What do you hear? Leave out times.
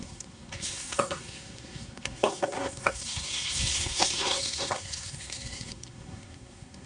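Butter sizzling in the handle-less frying-pan top of a Trangia over a campfire, with a spoon scraping and stirring in the pan.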